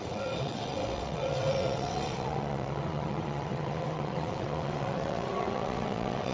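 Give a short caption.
An AN8800-series diesel railcar heard from inside the cabin while under way: a steady low engine drone and the noise of the wheels on the rails, with thin high tones coming and going over them.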